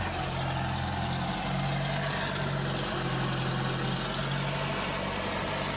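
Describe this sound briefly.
Cessna 172SP's four-cylinder Lycoming IO-360 engine and propeller idling steadily, heard from inside the cockpit, its pitch shifting slightly a few times.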